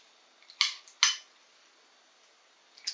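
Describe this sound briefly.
A utensil clinking and scraping against a dish while parsnip puree is stirred and scooped: about six short clinks.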